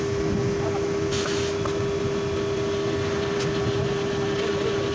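A steady machine hum at one unchanging pitch, over a low rumble. A shovel scrapes into a pile of dry sand and cement, most clearly once about one and a half seconds in, with a few faint clicks of the blade.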